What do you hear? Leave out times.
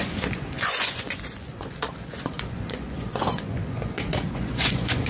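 A plastic bag crinkling and aerosol spray-paint cans clinking and knocking as they are unpacked and set down on concrete.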